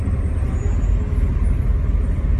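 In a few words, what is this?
truck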